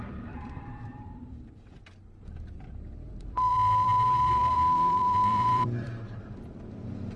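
A loud, steady censor bleep lasting about two seconds, covering a swear word. It plays over the Golf GTI's engine heard from inside the cabin, which rises in pitch after the bleep as the car accelerates. The sound cuts off suddenly near the end.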